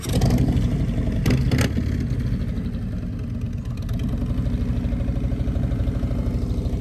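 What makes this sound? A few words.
motorcycle engine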